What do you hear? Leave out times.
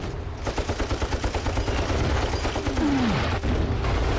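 Battle gunfire in a war-film soundtrack: scattered rifle shots.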